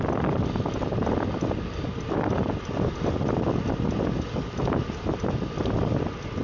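Wind buffeting the microphone of a camera on a moving bicycle, in uneven gusts, with traffic underneath.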